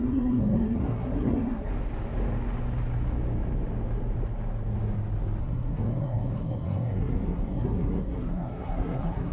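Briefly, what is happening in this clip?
C7 Corvette Grand Sport's LT1 V8 heard from inside the cabin, driven hard on track.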